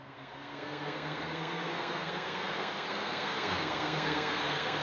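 Mercedes-Benz GLB 250's turbocharged four-cylinder accelerating through an ARMYTRIX de-cat turbo-back valvetronic exhaust in a tunnel. The engine note grows louder as the car approaches and passes, and is loudest about four seconds in.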